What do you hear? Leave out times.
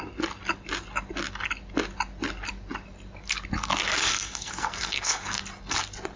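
Crispy fried chicken leg being bitten and chewed, with many short crackling crunches of the fried coating.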